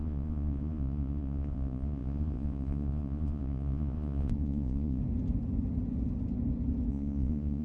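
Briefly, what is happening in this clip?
Steady low rumble of a pickup truck driving on a snowy road, heard from inside the cab.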